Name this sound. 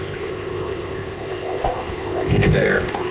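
truck engine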